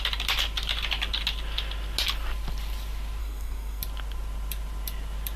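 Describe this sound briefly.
Typing on a computer keyboard.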